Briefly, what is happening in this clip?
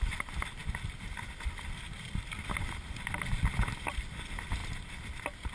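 Cube LTD Pro mountain bike descending a rough dirt singletrack at speed, heard through a GoPro housing.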